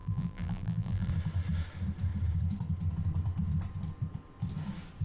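Typing on a computer keyboard: a fast, irregular run of keystrokes.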